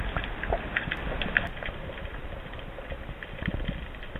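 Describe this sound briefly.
Underwater ambience picked up by a submerged camera: a steady low water rumble with scattered crackling clicks throughout.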